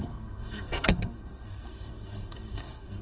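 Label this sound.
handling noise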